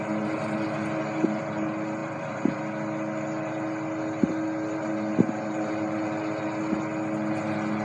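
Antique General Electric Whiz 10-inch desk fan running and oscillating: a steady, smooth, very quiet motor hum with the rush of the blades, freshly cleaned and oiled. A few faint clicks come at uneven intervals.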